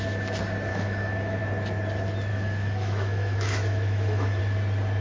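Steady hum of a stationary ÖBB Nightjet couchette carriage's onboard ventilation and electrics: a low hum with a thin, steady high whine above it, and a few faint clicks.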